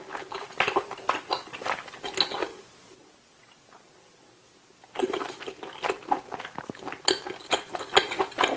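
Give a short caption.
Close-up chewing and biting of chicken, with many small wet mouth clicks and smacks.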